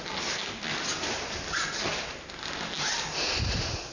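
Karate kata performed on a mat: short sharp breaths and the rustle of the gi with each move, then a low thump about three and a half seconds in.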